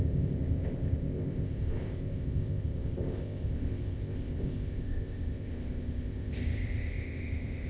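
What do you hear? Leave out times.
Sawmill machinery running: a steady low rumble of the conveyors and rollers, muffled by the glass-walled control booth.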